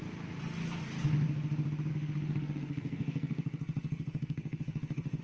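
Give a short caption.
Yamaha Mio GT scooter's single-cylinder four-stroke engine running steadily through a short aftermarket exhaust fitted with a dB killer silencer insert, turning the rear wheel on the stand.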